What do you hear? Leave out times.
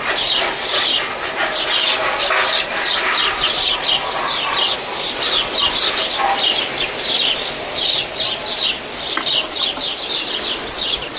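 Small birds chirping in a continuous, rapid chatter of many short chirps.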